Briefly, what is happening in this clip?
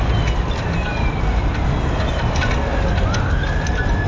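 An emergency vehicle's siren wailing.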